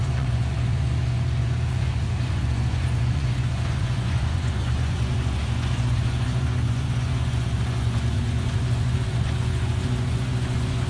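Walnut harvesting machinery running steadily: a low, even engine hum with the noise of the elevator conveyor carrying walnuts into the harvester's hopper.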